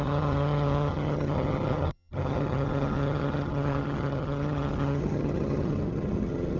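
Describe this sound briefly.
Bajaj Dominar 400's single-cylinder engine pulling hard under acceleration.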